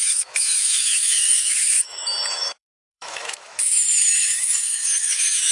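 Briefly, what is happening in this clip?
Handheld circular saw ripping a long sheet of plywood lengthwise, with a high whine as the blade cuts.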